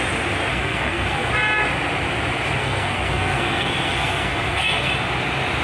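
Steady road-traffic noise with a vehicle horn tooting briefly a little under one and a half seconds in, and a shorter, higher toot about four and a half seconds in.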